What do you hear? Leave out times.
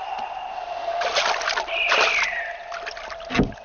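Water splashing and lapping as a flat-bottomed wooden boat is pushed along with poles.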